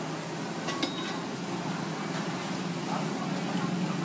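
Mud crabs boiling in a thick sauce in a wok over a gas burner: a steady hiss of bubbling and burner flame with a low hum underneath, and a couple of light clicks about a second in.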